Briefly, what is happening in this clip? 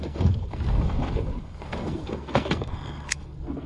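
Small boat's two-stroke outboard motor running at a steady low idle.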